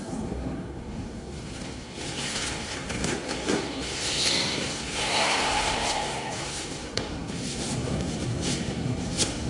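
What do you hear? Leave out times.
Rubbing and scraping by hand.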